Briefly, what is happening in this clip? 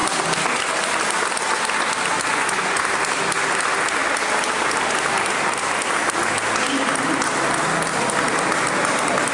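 A crowd of people applauding steadily, a dense continuous clatter of hand claps.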